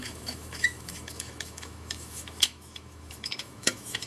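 Light, irregular metallic clicks and taps from a folding steel shovel being handled, its steel parts knocking together, with a couple of sharper clicks in the second half.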